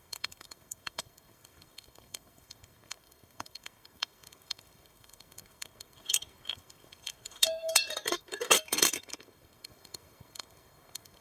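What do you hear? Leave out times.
Campfire crackling with scattered small pops, while the iron handle and lid of a hanging iron pot clink as coffee is poured from it into a cup.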